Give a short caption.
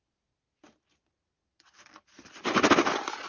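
A filled rubber balloon rubbed and handled.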